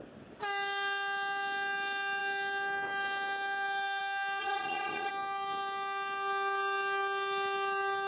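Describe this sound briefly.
Wind buffeting the microphone.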